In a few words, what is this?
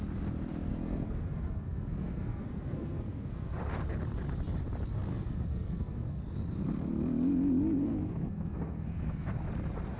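dirt bike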